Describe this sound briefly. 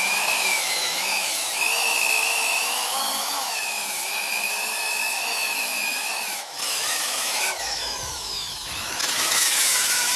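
Electric drill spinning a sanding disc on a backing pad against the cut ends of pine boards: a wavering motor whine over the rasp of abrasive on wood.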